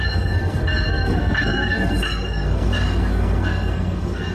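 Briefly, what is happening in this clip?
Amtrak Piedmont passenger train pulling into the station: the diesel locomotive's loud low rumble as it passes.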